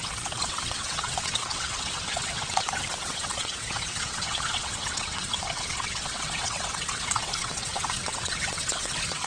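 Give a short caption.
Small rock waterfall trickling and splashing steadily into a garden pond, faint.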